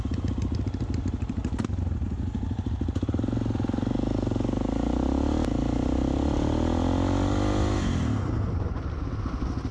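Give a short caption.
Dirt bike engine heard from on the bike.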